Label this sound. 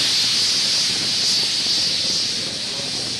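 rocket venting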